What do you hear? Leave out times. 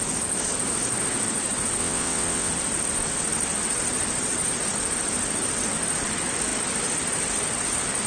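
Crickets chirping steadily at night, a continuous high-pitched trill.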